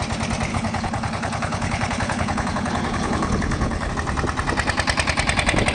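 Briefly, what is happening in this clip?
Petter PH1 single-cylinder diesel engine of a 1965 Muir-Hill Winget 2S dumper running with a rapid, even firing beat.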